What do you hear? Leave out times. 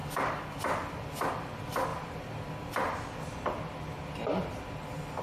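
Chef's knife slicing carrot rounds on a plastic cutting board, each stroke a sharp knock of blade on board.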